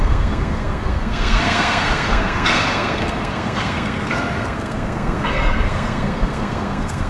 duisburg-bruckhausen - soundscape thyssen kaiser-wilhelm-strasse